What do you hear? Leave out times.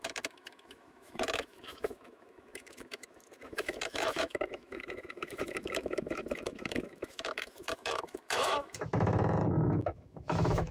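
Irregular clicks, rattles and scrapes of cable ends and a small tool being handled while battery cables are wired into the screw terminals of an MPPT solar charge controller.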